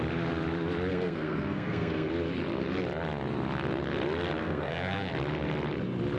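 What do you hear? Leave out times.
Several motocross dirt-bike engines racing at once, their high buzzing pitches rising and falling as the riders open and close the throttle through the track.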